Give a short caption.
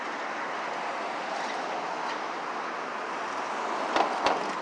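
Street traffic: vehicles driving past close by, the noise swelling and fading as each one passes.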